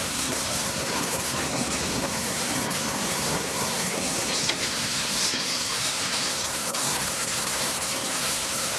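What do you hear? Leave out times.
Small steam tank locomotive under way.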